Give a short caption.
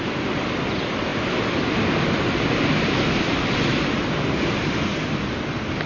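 Sea waves washing against shoreline rocks.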